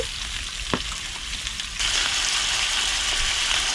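Chopped octopus sizzling in olive oil in the takoyaki plate of a BRUNO electric hot plate, a steady frying hiss that grows louder about halfway through. A single sharp tick about a second in.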